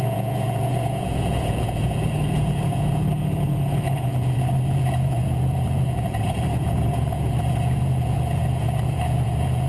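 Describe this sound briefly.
WISSOTA Street Stock race car's V8 engine heard loud from inside the cockpit, running at low revs.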